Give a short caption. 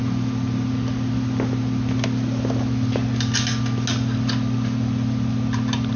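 Scattered light clicks and taps of wing nuts being threaded on and the kiosk's sheet-metal stand and panel being handled.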